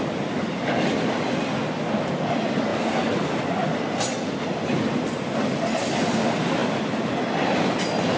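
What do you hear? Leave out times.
A freight train of autorack cars rolling past at speed: a steady rumble of steel wheels on rail, broken by irregular sharp clicks.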